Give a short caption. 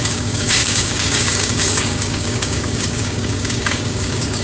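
Russet potato pieces sizzling in grapeseed oil in a hot sauté pan: a steady frying hiss with a few sharper crackles, as the potatoes brown and caramelize.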